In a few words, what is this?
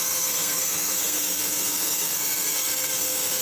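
sawmill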